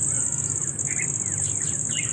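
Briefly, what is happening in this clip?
A steady, high-pitched drone of calling insects, with many short bird chirps scattered through it.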